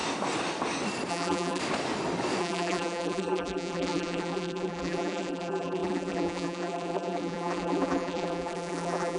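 Passenger train running, heard from inside a British Rail Mk3 coach: a steady rumble of wheels on rail with clattering over rail joints and points. A faint high wheel squeal runs through it.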